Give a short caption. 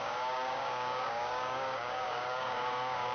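Two Stihl two-stroke chainsaws, one of them a Stihl 381, running at full throttle while rip-cutting a large log lengthwise, their engine notes overlapping and wavering up and down in pitch under the load of the cut.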